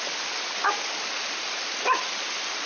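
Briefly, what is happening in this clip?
A dog giving short, high yips, one at a time and irregularly spaced, about twenty in all, over a steady low hiss.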